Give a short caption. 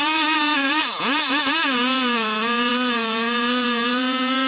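Large two-stroke chainsaw with a long bar cutting into the trunk of a huge conifer.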